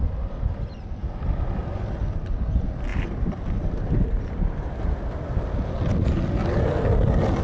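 Skateboard wheels rolling over rough asphalt, a steady rolling noise with wind buffeting the microphone.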